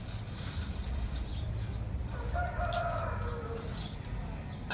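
A rooster crowing once, about two and a half seconds in: one long held call that drops in pitch at the end.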